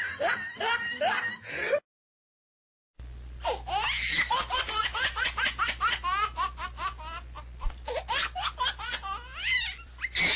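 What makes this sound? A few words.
laughter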